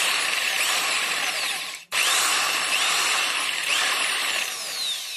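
Buildskill corded electric drill boring into a plastered wall, the motor whining at speed as the bit grinds through. It stops for an instant a little over one and a half seconds in, then starts again.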